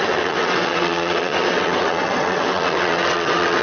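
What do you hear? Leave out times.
Cirrus Professional Grade vacuum cleaner running steadily: a rush of air with a constant motor hum.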